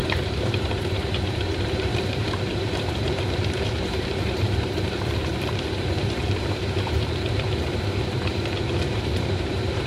time to boil eggs or to cook pasta
cooking, kitchen, stove